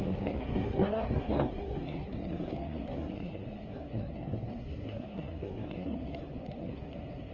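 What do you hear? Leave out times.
Wind buffeting the microphone of a GoPro action camera on a mountain bike riding fast downhill, mixed with the rumble and rattle of the tyres and bike over a dirt forest track. The noise is loud and steady throughout.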